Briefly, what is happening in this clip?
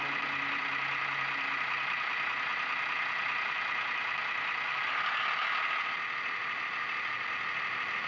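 Sound module of a Mehano Vossloh G1206 model diesel locomotive playing diesel engine sound through its small speaker.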